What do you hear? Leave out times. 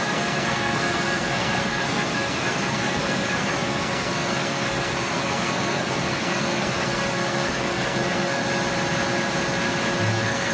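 Steady industrial machinery hum: several steady tones over an even hiss, unchanging throughout.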